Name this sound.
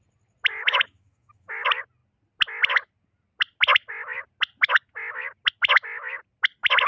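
quail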